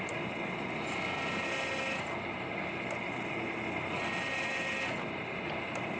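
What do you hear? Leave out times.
Hydraulic forging press running while it squeezes a hot steel billet.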